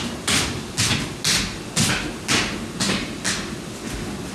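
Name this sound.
taps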